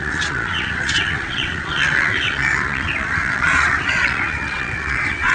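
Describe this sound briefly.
Many birds calling at once in a dense dawn chorus of short, overlapping calls, over a steady low rumble.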